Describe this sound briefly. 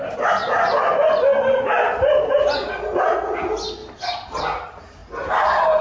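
Free-roaming street dogs barking in a rapid series of repeated barks.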